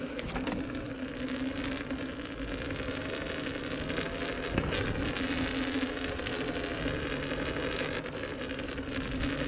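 Inmotion V10F electric unicycle rolling: steady tyre noise over asphalt and paving tiles, with the hub motor's faint whine gliding up and down in pitch as the speed changes. A single knock about five seconds in.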